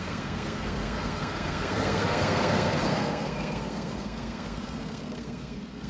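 A convoy of heavy vehicles, including a loader tractor and a lifted pickup truck, driving past with engines running. The noise swells to its loudest about two and a half seconds in, then gradually fades.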